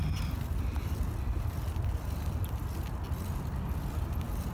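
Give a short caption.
Steady wind and rolling rumble on the microphone while riding a bicycle along a paved path.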